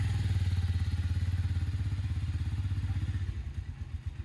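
Road Prince Robinson 150cc motorcycle's single-cylinder engine idling through its original stock exhaust, a steady low putter. It gets quieter about three and a half seconds in.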